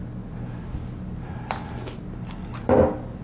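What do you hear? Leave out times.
Metal squeeze-lever portion scoop working through chilled risotto and releasing mounds onto a silicone-lined baking sheet: quiet scattered clicks and scrapes from the scoop's lever.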